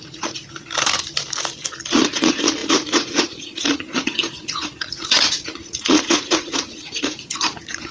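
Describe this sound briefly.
Chunks of frozen shaved ice being bitten and chewed close to the microphone: rapid, sharp crunching in runs of many bites with short pauses between.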